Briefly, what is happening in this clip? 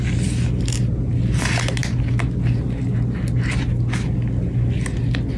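Pages of a chunky handmade paper-tag journal being turned and handled: stiff layered paper rustling and crinkling in short bursts, with a few sharp taps and clicks. A steady low hum runs underneath.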